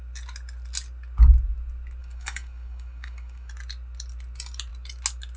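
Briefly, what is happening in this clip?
Small clicks and taps of hard plastic and diecast armor parts as a sixth-scale Hot Toys Iron Man Mark V figure is handled and its forearm and hand are fitted.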